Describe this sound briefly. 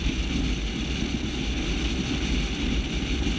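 Warlock 25 SXT catamaran powerboat under way on MerCruiser 496 HO big-block V8 power, the engine running at a steady cruise with an even, unchanging drone and a hiss of water and wind over it.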